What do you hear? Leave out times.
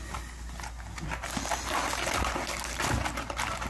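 Plastic wrapping and cardboard of a trading-card booster box crinkling and crackling as the box is unwrapped and opened by hand, with irregular sharp clicks and rustles throughout.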